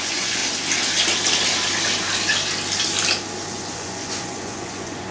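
Cold water poured from a plastic bucket into a plastic fermenting bucket of steamed grain mash, splashing steadily as the hot mash is diluted; the pour stops about three seconds in.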